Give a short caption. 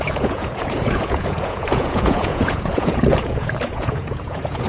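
Seawater splashing and sloshing from a swimmer's kicks and arm strokes, heard from right at the water surface.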